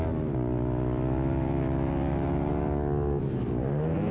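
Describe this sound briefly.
Honda CRF110 pit bike's single-cylinder four-stroke engine at race pace, heard from on the bike, its pitch climbing and dropping again and again as the rider opens and closes the throttle and shifts.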